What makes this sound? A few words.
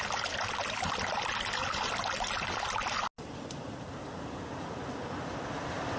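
water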